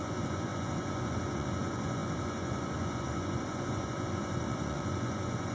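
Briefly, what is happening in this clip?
Steady electrical hum with a faint even hiss, a few faint ticks.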